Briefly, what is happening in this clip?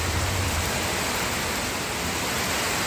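Steady rain falling, with two low rumbles of thunder.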